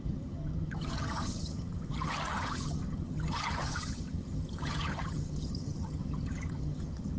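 Water sloshing and lapping in swells about once a second, over a steady low rumble.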